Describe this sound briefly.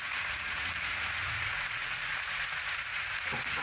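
Cubes of raw pork frying in oil with onion and garlic in a metal wok: a steady sizzle. A metal spatula stirs them, scraping and knocking against the pan now and then.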